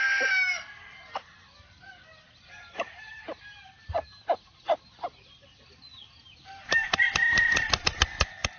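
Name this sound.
rooster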